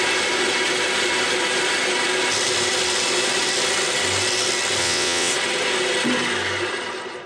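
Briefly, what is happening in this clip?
Metal lathe running, spinning a steel drill-press handle ball while it is sanded with abrasive cloth.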